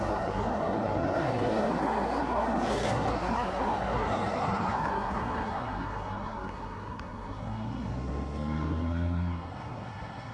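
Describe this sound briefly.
Road traffic of heavy trucks and cars passing on a wet road: a steady hiss of tyres on wet asphalt.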